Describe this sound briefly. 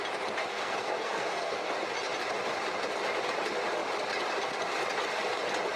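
1883 Hunslet narrow-gauge steam locomotive running along the line, heard from its tender: a loud, steady running noise of wheels on rail, with many small clicks and clatters all through.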